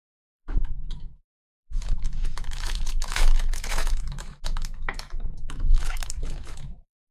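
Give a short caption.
Foil wrapper of a 2020 Panini Prizm football hobby pack being torn open and crinkled: a few short rustles.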